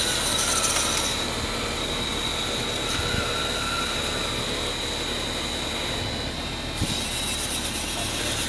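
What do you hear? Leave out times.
Radio-controlled hydraulic bulldozer crawling on its tracks while dragging its rear ripper through soil: a steady whine from its motors and hydraulic pump, wavering in pitch, over a continuous rattle from the tracks.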